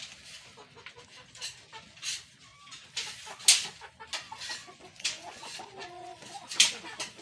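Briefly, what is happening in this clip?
Chickens clucking, with sharp knocks scattered through.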